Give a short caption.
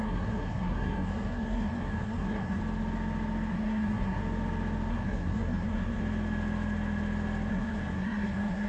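Kubota BX23S compact tractor's three-cylinder diesel engine running at a steady speed as the tractor drives along.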